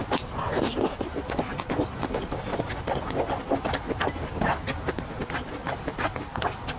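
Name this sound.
chewing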